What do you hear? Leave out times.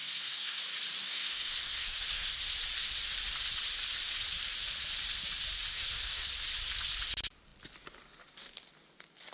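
Water of the Duwili Ella waterfall pouring and spraying past a rock overhang: a loud, steady hiss of falling water and drops striking rock.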